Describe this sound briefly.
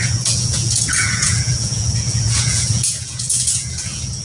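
Nylon tent fabric rustling and crinkling in bursts as a dome tent is pulled down, folded and bagged, with steps on dry leaf litter. A few short bird chirps and a steady high-pitched tone sit behind it.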